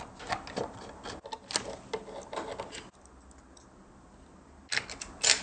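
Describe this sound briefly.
Screwdriver backing out the screws of the AM4 CPU cooler retention bracket on a motherboard.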